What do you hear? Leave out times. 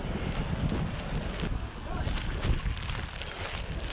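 Wind buffeting the microphone: a steady rushing noise with a low rumble, with a few faint ticks scattered through it.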